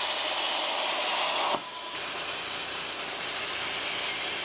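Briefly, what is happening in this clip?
Arcdroid CNC plasma cutter's torch cutting thin scrap steel: a loud, steady hiss of the arc and compressed air, running at too low a cutting speed on this first pass.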